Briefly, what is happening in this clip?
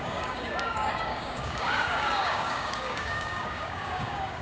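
Youth basketball game sounds in a large gym: a ball being dribbled on the hardwood floor and short, high sneaker squeaks, under continuous talking and shouting from spectators and players.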